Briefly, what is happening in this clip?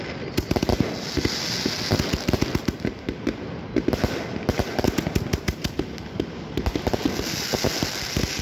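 Piromax Axion (PXB3933) firework battery firing shot after shot in quick succession, with dense popping and crackling from the bursts that never pauses. Several times it swells into denser, hissing crackle.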